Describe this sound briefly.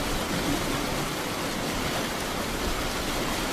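Steady rain hissing.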